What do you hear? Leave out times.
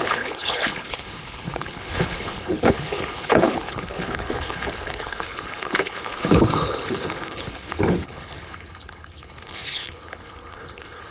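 Steady rain pattering on the water and a kayak, with scattered short knocks and rustles from fishing gear and a rain jacket being handled.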